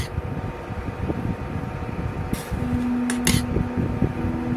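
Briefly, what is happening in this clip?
Metal chopsticks clinking against a stainless steel pot a few times as ramen noodles are stirred at the boil, over a steady noisy hum.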